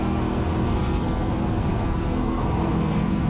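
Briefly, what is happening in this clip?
Steady road noise from a moving vehicle and the traffic around it, with engine hum that rises and falls slightly in pitch.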